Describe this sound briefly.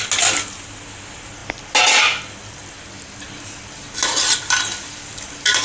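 Raw chicken pieces tipped into hot oil and fried masala in a steel pot.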